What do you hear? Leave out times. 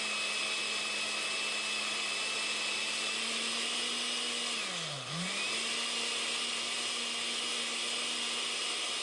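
Oster countertop blender's motor running at speed, blending milk, spinach and banana into a shake.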